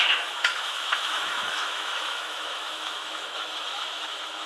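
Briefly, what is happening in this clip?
Skis sliding over packed snow make a steady hiss.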